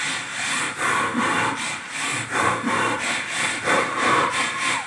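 Vocal mimicry through a cupped handheld microphone and stage speakers: a run of rasping, hissing mouth-made strokes, irregularly about two a second.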